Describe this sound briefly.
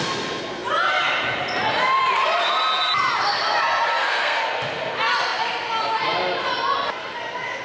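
Volleyball match play in an echoing gymnasium: repeated sharp smacks of the ball being hit, mixed with players and spectators shouting and calling out.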